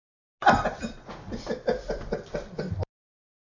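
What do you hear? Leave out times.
Two recorded laughter clips played back one after the other.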